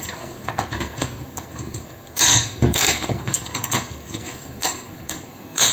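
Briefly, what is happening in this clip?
Irregular clicks, snips and knocks of hand tools and small parts as a light fitting is taken apart on a workbench: pliers and cutters working on its wires and terminals.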